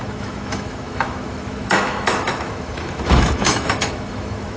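Scattered knocks and clinks of hard objects being handled, about half a dozen. The loudest is a heavy thump a little over three seconds in. A faint steady hum runs underneath.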